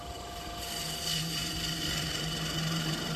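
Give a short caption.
Wood lathe spinning a cherry burl plate blank while a turning gouge cuts into it, a loud rough cutting noise over the lathe's steady hum.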